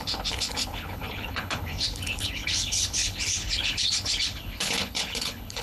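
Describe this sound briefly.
Plastic and foil candy wrappers crinkling and tearing as they are opened by hand, with sharp clicks and taps from plastic candy containers.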